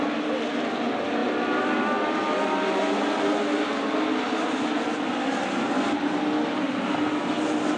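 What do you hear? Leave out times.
A pack of Legends race cars racing on a dirt oval, their four-cylinder Yamaha motorcycle engines at high revs. The engines drop and climb in pitch again and again as the cars lift into the turns and accelerate out of them.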